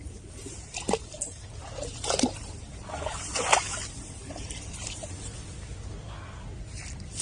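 Shallow rice-paddy water sloshing and splashing in several short bursts, the loudest about three and a half seconds in, over a low steady rumble.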